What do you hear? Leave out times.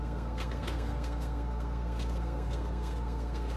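A steady low mechanical hum, with scattered light clicks and crinkles as a disposable glove is pulled onto a hand.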